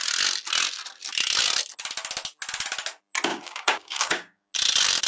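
Dense clicking and rattling of many small magnetic balls as a plastic card is slid between layers of a magnet-ball build, splitting off sheets of balls. It comes in bursts of rapid clicks with brief pauses between them.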